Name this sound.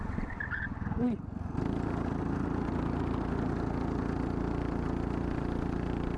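go-kart engine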